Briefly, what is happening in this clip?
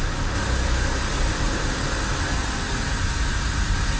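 Cast-iron tea kettle simmering on a sunken charcoal hearth: a steady hiss over a low rumble that swells and fades, the 'wind in the pines' sound of water kept near the boil for tea.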